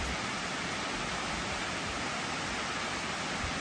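Water spilling over a dam's crest and falling down its concrete face: a steady rushing roar of falling water.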